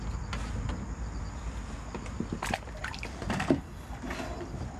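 Water splashing and sloshing as a hooked crucian carp is brought to the surface and scooped into a landing net, with a few sharp splashes between about two and a half and four seconds in.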